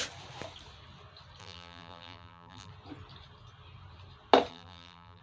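Water lapping and small splashes in a plastic baby basin as a cup is dipped and moved through it, with one sharp hit, the loudest sound, about four and a half seconds in.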